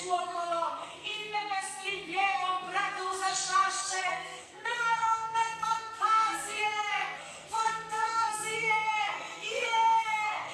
an insert from the acoustic playing (june 2011) with a croatian avangarde text from the early 30-ties( futurism, dada); context: an exibition of anti-regime artists on former tito's boat galeb; loudspeakers at the bottom of the engine room, listeners standing on (or crossing)a bridge high above
Rijeka, Croatia